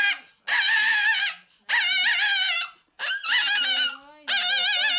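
Small dog crying out in a run of drawn-out, high-pitched, wavering screams, about one a second, each roughly a second long with brief breaks between them.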